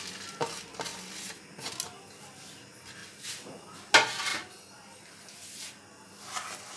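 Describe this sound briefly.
Kitchen utensils knocking against a metal cooking pan as dried fruit and seeds are tipped from a bowl into dry roasted semolina: scattered sharp knocks and clicks.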